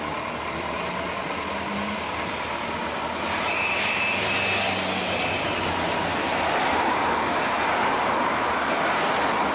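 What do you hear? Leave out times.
Race convoy vehicles, motorcycles and cars, passing one after another on a wet road: engine noise and tyre hiss swell and fade several times over a steady low engine hum.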